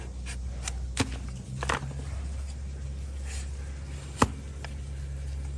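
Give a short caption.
Overgrown donkey hoof being trimmed.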